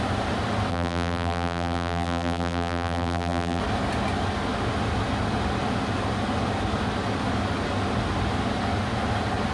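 Pot of vegetables at a rolling boil on an induction hob: a steady bubbling rush with a low hum under it.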